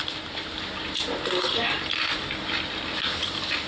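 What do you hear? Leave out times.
Rapid, irregular light clicking and clinking of utensils against a dish.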